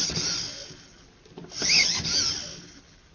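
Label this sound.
servo motor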